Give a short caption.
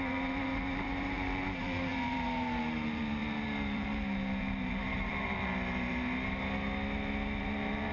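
Triumph Daytona 675's inline three-cylinder engine running hard at high revs, its pitch slowly rising under throttle and sagging into corners.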